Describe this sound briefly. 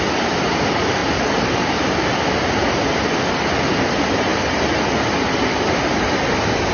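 Mountain stream rushing over rocks and small cascades: a loud, steady rush of water.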